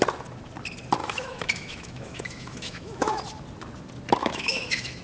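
Tennis rally on a hard court: sharp pops of racquet strings hitting the ball, about one a second, with lighter ball bounces between.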